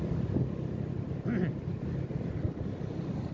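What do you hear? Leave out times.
Motorcycle riding in town traffic: a steady engine and road noise.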